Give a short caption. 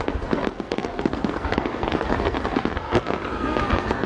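Aerial fireworks shells bursting overhead in quick succession, a dense run of bangs and crackles.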